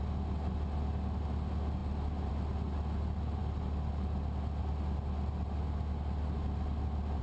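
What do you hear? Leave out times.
A single-engine propeller airplane's engine and propeller running steadily in flight, heard from inside the cockpit as a loud, even drone.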